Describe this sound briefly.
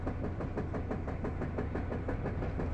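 Top-loading washing machine agitating a load in soapy water: a steady motor hum under a rhythmic churning and sloshing.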